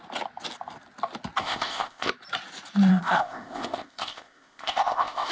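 Paper poinsettia flowers rustling and crinkling as they are handled and pressed into place, a string of soft, irregular scrapes and taps.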